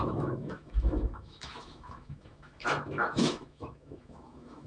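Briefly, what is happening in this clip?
Two dogs play-fighting, a German shepherd wrestling with a red-coated dog on its back.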